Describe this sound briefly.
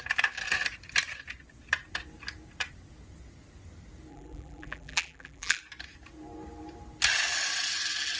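Diecast model cars and their packaging being handled during unboxing: scattered small clicks, clinks and knocks.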